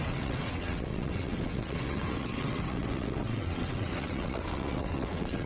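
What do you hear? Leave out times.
Yamaha motorcycle running on the road, its engine noise mixed with wind noise on the microphone.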